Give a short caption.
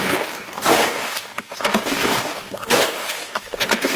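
A plastic bucket scooping and dumping muddy pond water by hand: repeated splashing and sloshing, the pond being bailed dry. It starts sparse.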